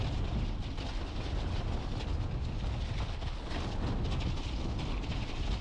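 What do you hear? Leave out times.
Mountain bike ridden over rough trail: a steady rattle and clatter of the bike and tyres over the ground, under heavy wind buffeting on the action camera's microphone.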